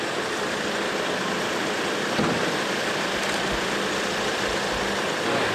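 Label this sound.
street ambience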